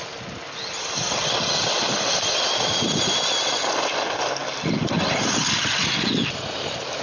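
Brushless electric RC truck (Traxxas E-Revo VXL) running at speed, its motor giving a steady high whine over tyre noise on dirt and gravel. About five seconds in it crashes and tumbles, with scraping, crunching and a sharp knock.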